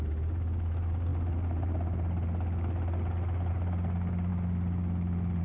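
Robinson R22 helicopter's four-cylinder piston engine and rotor running steadily under power, heard from the cockpit as a loud, even low drone while it hover-taxis low along the runway. A second, slightly higher hum joins about four seconds in.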